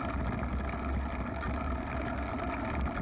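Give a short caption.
Steady, loud low rumble of wind buffeting an action camera's microphone while a mountain bike rides along a grassy trail.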